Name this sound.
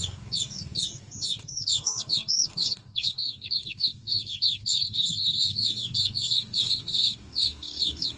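chicks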